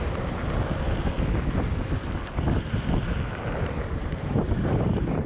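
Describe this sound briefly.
Wind buffeting the microphone of a rider moving along on a Onewheel XR electric board, steady throughout.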